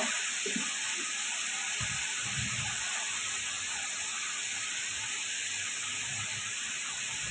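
Diced potatoes and tomatoes sizzling in oil in a frying pan: a steady hiss that eases slightly near the end.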